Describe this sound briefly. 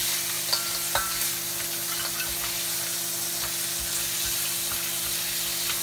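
Spice-coated blue crabs sizzling as they fry in oil in a wok, over a steady low hum. A few sharp clinks of the spatula against the wok come as the crabs are turned.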